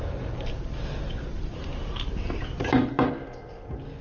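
Small handling noises at a desk, then two sharp knocks about a third of a second apart, roughly three seconds in, each with a short ring.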